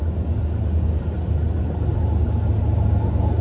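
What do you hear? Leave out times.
D19E diesel-electric locomotive approaching, its engine a low rumble that grows steadily louder as it nears.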